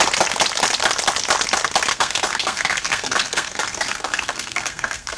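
Audience applauding: many people clapping densely, thinning out near the end.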